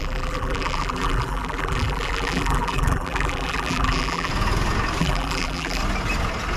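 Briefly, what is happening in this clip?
Diesel farm tractor engine running steadily.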